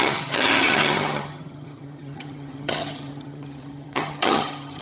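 Cordless drill spinning a 10 mm socket to run off the window regulator's retaining nuts: two runs of about a second each, back to back. A few light clicks follow, then another short run near the end.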